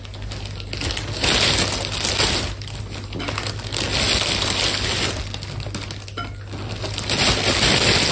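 A hot dog sausage frying in a pan on a hot hob: a dense sizzling and crackling that swells and fades in waves, over a low steady hum.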